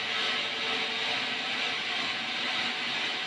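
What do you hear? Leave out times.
Sawmill band saw running steadily, a loud even whirring hiss.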